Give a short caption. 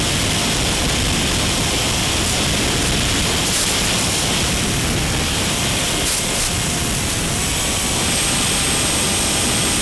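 Mini Skywalker FPV plane in flight, heard through its onboard link as a loud, steady rushing hiss over a faint electric-motor whine that rises and falls with the throttle.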